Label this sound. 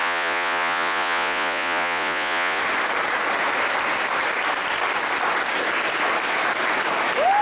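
applause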